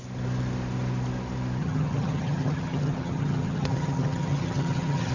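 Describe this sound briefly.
Boat engine running steadily with an even, low drone.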